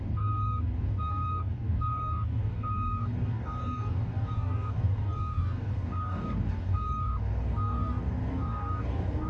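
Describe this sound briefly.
A heavy vehicle's engine running steadily.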